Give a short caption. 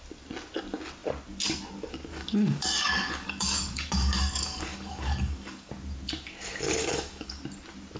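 Metal spoon clinking and scraping against a glass bowl, scooping up the last of the bakso soup, with a few louder slurps of soup in between.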